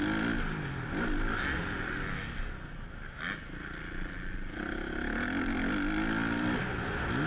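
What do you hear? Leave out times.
Honda motocross bike's engine revving up and falling back over and over as the rider works the throttle and shifts through the gears on a dirt track. Rushing noise and sharp knocks and clatter from the bike over the bumps run along with it.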